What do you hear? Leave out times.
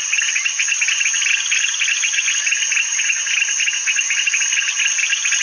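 Insect chorus.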